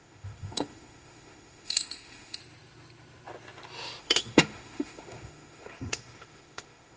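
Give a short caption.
Loose steel bolts and small metal parts clinking against each other and the tabletop as they are picked up and handled: a dozen or so scattered light chinks, a couple with a short metallic ring.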